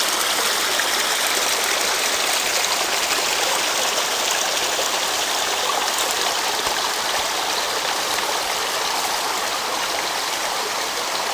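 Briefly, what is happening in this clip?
Small rocky creek flowing and trickling over stones, a steady even rush of water.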